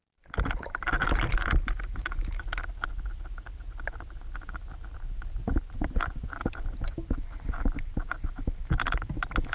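Muffled underwater sound of an action camera in a shallow stream: a low rumble of moving water with many small clicks and knocks against the camera housing. It is louder near the start and again near the end, with one sharp knock about eight and a half seconds in.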